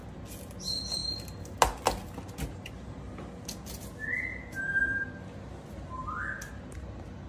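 Several short, separate whistled notes, some rising in pitch, not a tune. Two sharp clicks a little under one and a half seconds in, from the paring knife working the cauliflower over a metal tray.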